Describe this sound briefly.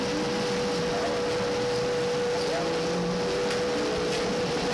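Trolleybus with Brown Boveri electric propulsion, heard from inside: the traction motor's whine holds steady, easing slightly down in pitch.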